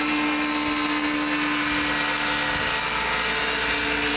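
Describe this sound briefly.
Engine and pusher propeller of a powered hang glider (microlight trike) droning steadily as it flies overhead.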